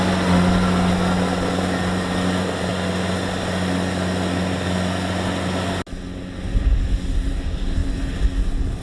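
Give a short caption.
Kubota DC-70 Plus combine harvester's diesel engine running steadily under load while it cuts and threshes rice, a steady drone under a broad mechanical rush.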